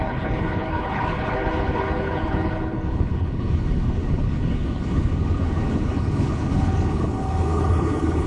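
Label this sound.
train horn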